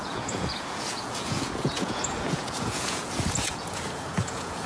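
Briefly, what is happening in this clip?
Snow being scooped and brushed away by hand from a compost bin lid: scattered soft crunches and thumps, a few in quick pairs, over a faint steady hiss.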